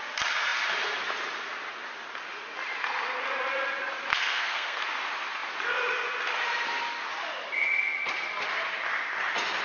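Ice hockey play heard in a rink: skates scraping the ice, with sharp knocks of sticks and puck, twice loudly, over the hubbub of spectators. A short high whistle blows about eight seconds in.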